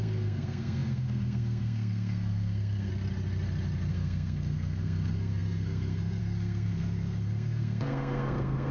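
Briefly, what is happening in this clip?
2012 Audi R8 V10 Spyder's 5.2-litre V10 with an aftermarket exhaust: it starts up with a quick rev flare and settles into a steady idle.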